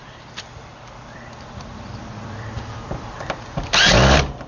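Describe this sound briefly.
Bostitch cordless drill/driver run in four short bursts with a rising whine, the last the longest, with small clicks between. It is driving screws to fasten a freshwater fill hatch to the bus's steel side.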